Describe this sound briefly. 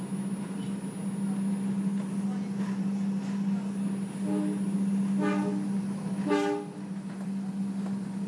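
R142 subway train running at speed, heard from inside the car: steady rumble with a constant hum.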